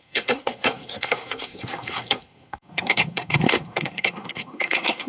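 Small metal clicks and taps of hex nuts and washers being handled and set down on a table, with pliers working at a connector screw, scattered and irregular, the sharpest clicks near the end.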